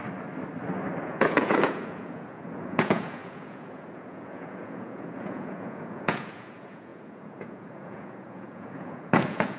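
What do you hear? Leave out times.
Aerial firework shells bursting.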